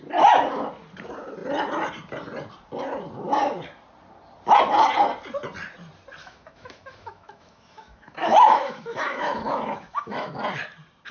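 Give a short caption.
Small chihuahua-terrier mix dog barking and growling in play at a stuffed toy, in three bouts.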